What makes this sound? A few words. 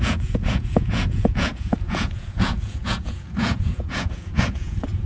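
bee smoker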